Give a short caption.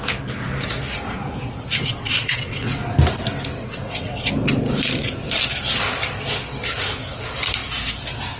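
Scattered light clicks and taps of a plastic spudger and fingers working on an opened tablet's battery and frame, prying the battery loose, with a few sharper knocks.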